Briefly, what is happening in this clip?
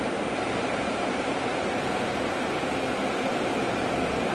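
Steady cabin noise inside a moving Proterra ZX5 battery-electric bus, with a faint high whine over the road noise.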